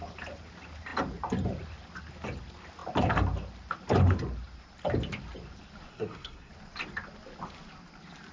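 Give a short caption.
Small waves lapping and slapping against the hull of an aluminium dinghy, a run of irregular knocks, some louder than others.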